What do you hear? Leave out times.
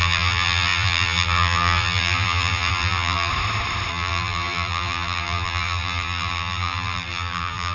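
Wind rushing over the camera microphone during a parachute canopy descent.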